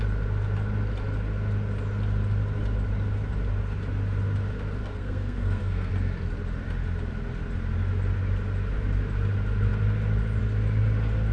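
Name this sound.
thunder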